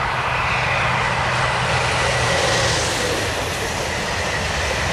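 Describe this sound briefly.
Two coupled TGV Duplex-type high-speed trainsets (a Duplex and a Dasye) passing on an electrified line: a long rushing rolling noise that swells as the cars go by.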